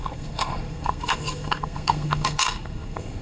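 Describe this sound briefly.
Flat-blade screwdriver pressed and levered against a blue plastic remodel electrical box: irregular light clicks, scrapes and small plastic snaps.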